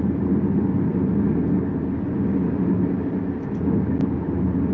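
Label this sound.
car interior noise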